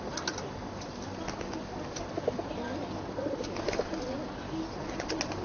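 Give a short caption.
Pigeons cooing, low warbling coos repeating and overlapping, with a few sharp clicks.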